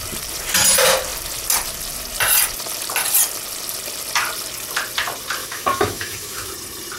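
Cooking utensils clinking and scraping against pots and pans on a stovetop: a handful of light, scattered clatters, the loudest about a second in.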